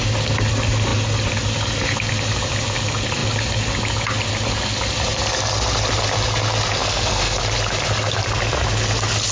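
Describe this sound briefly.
Batter-coated pumpkin slices sizzling as they deep-fry in hot oil in a pan.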